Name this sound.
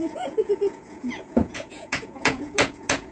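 hammer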